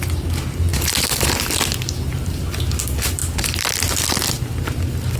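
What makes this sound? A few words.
plastic packaging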